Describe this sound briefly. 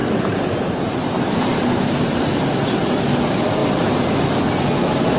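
Steady rumbling ambience of a busy airport terminal hall, with wheeled suitcases rolling over the tiled floor and a low steady hum underneath.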